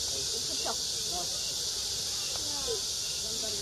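Cicadas buzzing in a dense, steady chorus, a high even hiss, with faint voices underneath.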